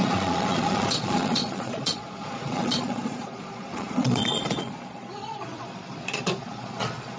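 Metal clinks and knocks in a wheel-hub machining shop, about half a dozen sharp strikes scattered through, the loudest about four seconds in, over a steady workshop hum.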